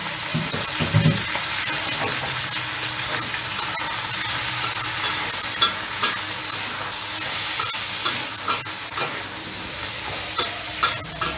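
Shrimp sizzling in hot oil in a wok as they are stirred with a spatula, a steady sizzle broken by frequent scrapes and clicks of the spatula against the pan.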